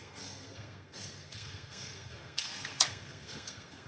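Ice hockey rink sounds: skates scraping the ice in short swishes, with a smaller knock and then a sharp crack about three seconds in, the loudest sound.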